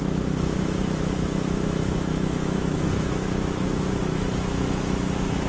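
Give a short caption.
KTM Duke motorcycle's single-cylinder engine running steadily at a light city cruise of about 35 km/h, with wind and road noise rushing over the microphone.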